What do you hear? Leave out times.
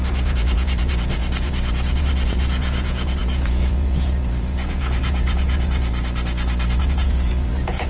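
Watercolour pencil scribbling on paper.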